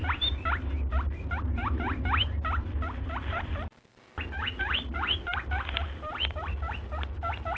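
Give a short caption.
Rapid, squeaky rising chirps of yarn rubbing and pulling on a plastic crochet hook as stitches are worked, over a steady low hum.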